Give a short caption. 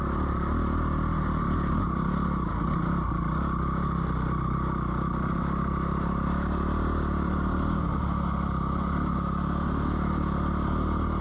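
Dirt bike engine running steadily under way on a trail.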